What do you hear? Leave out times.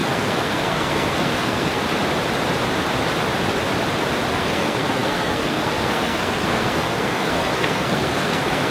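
River rapids: fast whitewater rushing and churning over rocks in a steady, unbroken roar.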